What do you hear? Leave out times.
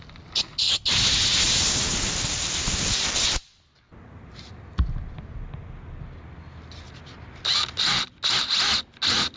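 DeWalt DCD791 cordless drill boring pilot holes through a steel snow plow deflector plate.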